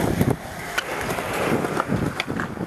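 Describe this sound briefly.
Skateboard wheels rolling on concrete, broken by a series of sharp clacks as the board is popped and landed.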